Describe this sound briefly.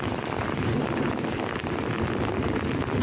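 Heavy rain pouring steadily onto pavement, puddles and shrubs, a dense hiss of drops.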